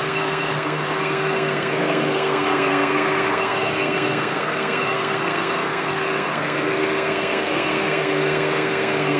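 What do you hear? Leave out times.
Hoover WindTunnel Bagless Anniversary Edition upright vacuum (U5786-900) with its 12-amp motor running steadily.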